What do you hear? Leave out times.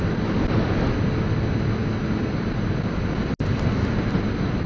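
Motorcycle engine running while riding, its pitch rising and falling a little with the throttle, under steady wind noise on the microphone.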